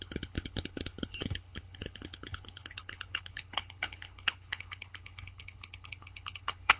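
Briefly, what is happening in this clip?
Fingernails tapping quickly on a ceramic mug close to a microphone, the mug ringing faintly with each tap.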